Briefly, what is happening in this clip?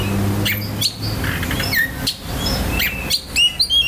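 Oriental magpie-robin (kacer) singing loudly in bursts of rapid, varied whistles and chirps.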